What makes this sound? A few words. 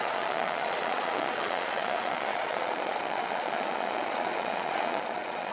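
truck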